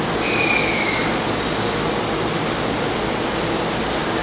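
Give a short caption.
Steady hum of an E231 series commuter train standing at the platform with its doors open.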